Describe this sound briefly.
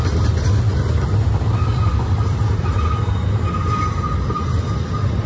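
Double-stack intermodal container cars of a freight train rolling past on a curve: a loud, steady rumble of steel wheels on rail.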